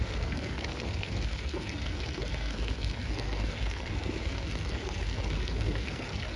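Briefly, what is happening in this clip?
Steady rush of running water, with a low rumble underneath.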